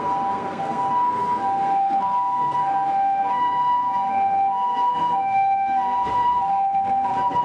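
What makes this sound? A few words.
ambulance siren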